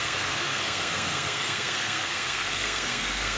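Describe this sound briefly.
A steady, even hiss with a faint low rumble that comes and goes.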